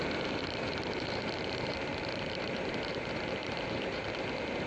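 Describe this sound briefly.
Motorcycle riding at a steady cruising speed: engine running evenly under a constant rush of wind over the bike-mounted microphone.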